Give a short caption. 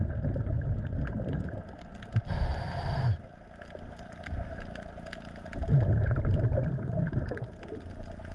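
Scuba diver's regulator breathing underwater, recorded close.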